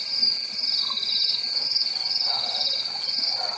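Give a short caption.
A night chorus of crickets.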